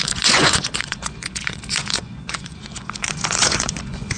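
Foil wrapper of a Pokémon trading card booster pack being torn open and crinkled, in a few short rustling bursts.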